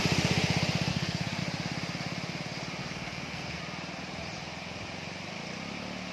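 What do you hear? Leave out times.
A motorcycle riding through floodwater over the road.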